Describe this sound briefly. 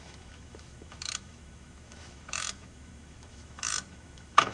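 Oil filter wrench worked by hand to snug down the hydraulic filter on a Hydro-Gear ZT-3100 transaxle, the final half to three quarters of a turn past hand-tight.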